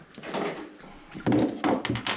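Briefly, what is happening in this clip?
Scattered knocks and clunks of hands working at a kitchen sink cabinet, handling tools and fittings, with rustling between.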